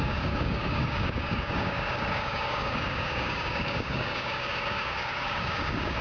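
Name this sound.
tractor engine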